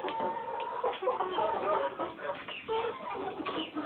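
A flock of young chickens clucking and calling, with many short overlapping calls and one longer drawn-out call about half a second in.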